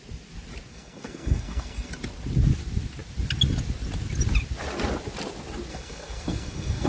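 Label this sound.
wheelbarrow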